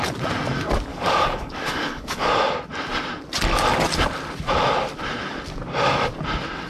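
A person breathing hard and fast close to the microphone, about two breaths a second, as if out of breath from exertion.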